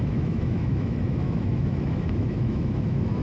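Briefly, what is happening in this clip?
Steady cabin noise of a McDonnell Douglas MD-80 airliner on final approach: a mostly low-pitched rush of airflow with its rear-mounted engines running.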